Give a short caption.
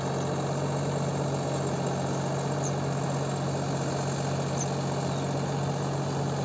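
Deutz-Fahr Agrolux 50 tractor's diesel engine running steadily under load as it pulls a rotary tiller, an even low drone with no change in pitch.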